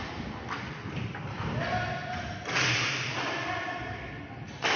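Inline hockey play in a rink: irregular thuds and knocks of puck, sticks and bodies against the boards, with players' voices, and one sudden sharp knock near the end.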